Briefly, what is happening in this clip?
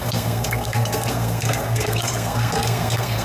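Silicone spatula stirring cream sauce with broccoli in a stainless steel pan: wet squishing and sloshing with many small irregular clicks, over a steady low hum.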